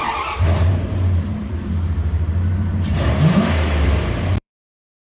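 Car engine running low and steady, briefly revving up about three and a half seconds in, then cutting off suddenly.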